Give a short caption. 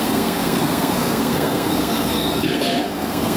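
Busy street-kitchen cooking noise.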